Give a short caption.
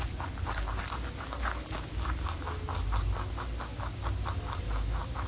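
Rabbit chewing raw bell pepper and carrot close to a small microphone: a fast, uneven run of small crunching clicks, with a low rumble underneath.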